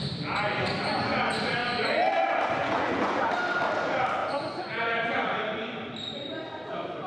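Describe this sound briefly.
Live basketball game sound in a large gym: the ball bouncing on the hardwood floor as it is dribbled up the court, with players' voices mixed in.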